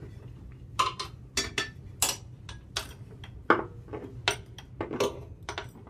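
Two 9/16-inch wrenches clinking and knocking against metal as they are fitted on either side of an aerator's tensioner sprocket bolt: about ten irregular sharp clinks, a few ringing briefly.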